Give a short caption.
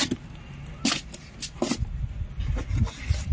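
Cardboard boxes being handled.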